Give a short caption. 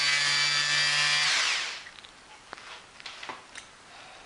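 INGCO mini die grinder driving a small cutting disc through its flexible shaft, running free with a steady high whine.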